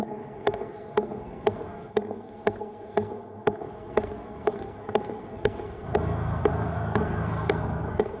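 Footsteps of hard-soled shoes on a concrete tunnel floor, a steady walk of about two sharp steps a second with a ring after each. A low rumble comes in about six seconds in.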